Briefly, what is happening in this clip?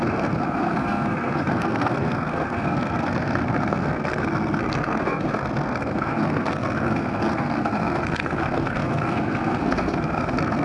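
Steady rush of wind on the microphone of a riding cyclist's camera, mixed with the rolling crunch of mountain bike tyres on a sandy, gravelly forest track.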